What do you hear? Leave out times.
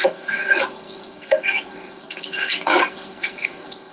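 Chef's knife dicing peeled mango, the blade knocking down through the soft fruit onto a plastic cutting mat over a wooden board.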